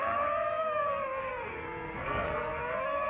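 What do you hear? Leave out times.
DJI FPV drone's four motors and propellers whining, the pitch swooping up and down with the throttle.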